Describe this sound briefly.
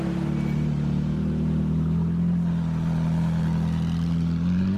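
Ferrari 458 Italia's V8 exhaust.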